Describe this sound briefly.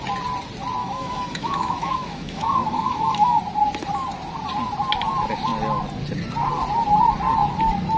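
Many caged zebra doves (perkutut) cooing at once, their quick stuttering coo phrases overlapping into a near-continuous chorus with only brief gaps.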